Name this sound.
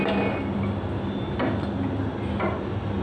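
frying pan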